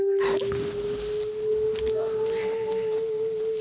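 A faint, single held tone from the film's soundtrack, pure like a tuning fork, drifting very slightly upward in pitch throughout, with a weaker higher overtone joining briefly in the middle.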